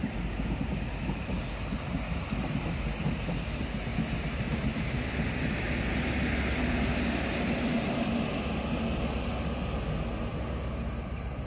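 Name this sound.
train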